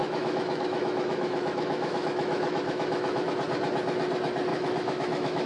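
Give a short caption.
A small wooden river boat's engine running steadily under way, loud and close, with a fast, even beat.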